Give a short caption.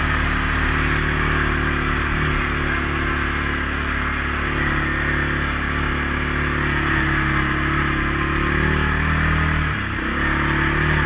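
CFMOTO CForce 500S ATV's single-cylinder engine running under way.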